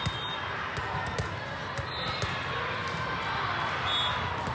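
Busy volleyball hall ambience: a steady din of many voices, with a few sharp thuds of volleyballs being struck and bouncing off the courts, the loudest about one and a half seconds in.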